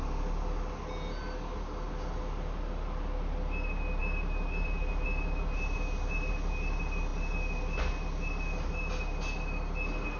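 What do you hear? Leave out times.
Cummins ISLe 8.9-litre six-cylinder diesel and ZF six-speed automatic gearbox of a double-decker bus heard inside the cabin.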